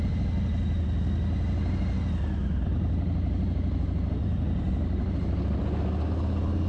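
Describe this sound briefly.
Motorcycle engine running under way with a steady low rumble and road and wind noise.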